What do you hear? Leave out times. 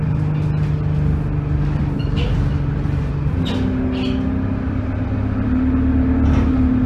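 Single-deck bus heard from inside the passenger cabin while driving. The engine note steps up and down several times, with scattered short rattles and clicks from the interior fittings.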